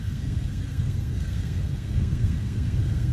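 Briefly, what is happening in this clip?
Wind buffeting an action camera's microphone while skiing downhill: a steady low rumble.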